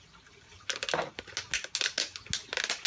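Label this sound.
plastic bottle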